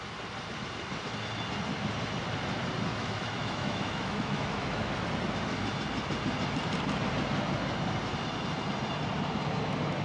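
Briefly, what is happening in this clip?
Two coupled Stadler GTW-type diesel railcars approaching and running past, their sound swelling to a steady rumble with wheel clatter and a faint whine.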